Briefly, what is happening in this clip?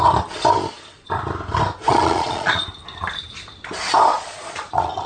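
French bulldog chewing and tugging at a rubber treat ball tied to a suction-cup rope toy, making dog noises in short irregular bursts as it plays.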